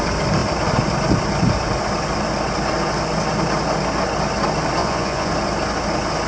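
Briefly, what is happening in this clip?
Scania R480 truck's diesel engine idling steadily while its hydraulic hooklift arm raises.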